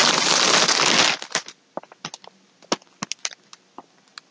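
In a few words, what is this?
packaging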